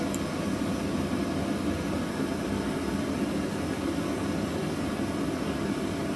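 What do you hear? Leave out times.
Gas forge burner running with a steady rushing noise.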